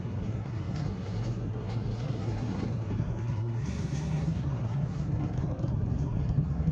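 Double-decker bus engine droning steadily under way, heard from inside the bus, with a short hiss about four seconds in. The bus has a burst exhaust, a fault the rider takes as the funny noise that means something is wrong with the bus.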